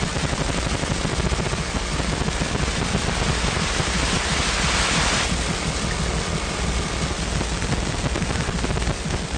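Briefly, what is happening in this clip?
Abstract sound-design soundtrack: a dense, steady crackling rumble.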